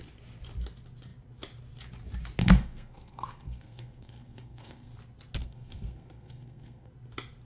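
Trading cards and rigid plastic toploaders handled on a tabletop: soft sliding and rustling with a few sharp plastic taps, the loudest about three seconds in.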